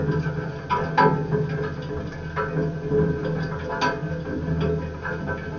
Netzow, Templin, Deutschland - iron furnace at work (contact)
(Sony PCM D50, DIY stereo contact mics)
Templin, Germany, December 2016